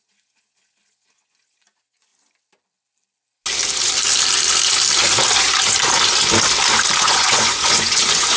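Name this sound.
running tap water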